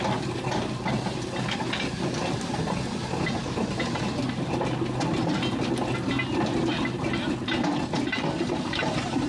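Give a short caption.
Clayton and Shuttleworth steam traction engine running along the road and passing close, with a regular beat.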